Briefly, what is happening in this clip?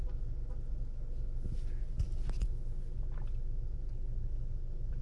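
Steady low rumble of a Honda car's running engine heard inside the cabin.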